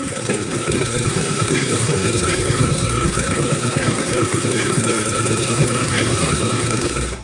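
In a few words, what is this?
sewing machine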